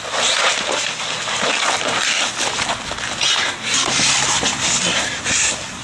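Scuffling of two people wrestling on the ground: irregular bursts of rustling clothing and bodies scraping, with a few knocks.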